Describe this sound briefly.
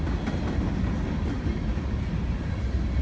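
Freight cars of a BNSF manifest train rolling steadily past close by: steel wheels on rail, with a constant clickety-clack of wheels over the rail.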